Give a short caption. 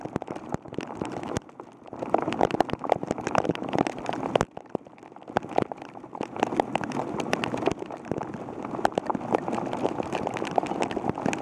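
Heavy rain beating directly on an action camera's housing, heard as a dense patter of drops striking right at the microphone. It swells and eases in waves throughout, with a few brief lulls.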